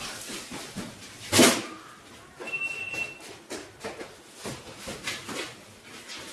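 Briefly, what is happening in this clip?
Rug cleaning.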